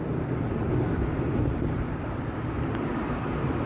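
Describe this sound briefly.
Steady low wind rumble on the microphone.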